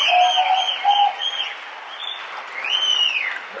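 Audience applauding and whistling for a competitor walking on stage: steady clapping with several short rising-and-falling whistles, then one longer whistle about three seconds in.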